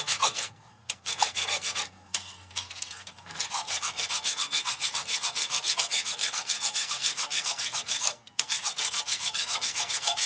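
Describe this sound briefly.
Hand file rasping across a metal casting clamped in a bench vise, cleaning rough edges off the casting. A few light knocks and handling clicks come first.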